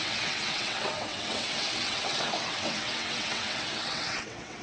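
Chicken pieces and spice masala sizzling in hot oil in a metal kadhai, a steady hiss that drops away suddenly about four seconds in.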